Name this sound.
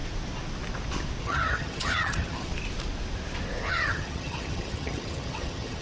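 crow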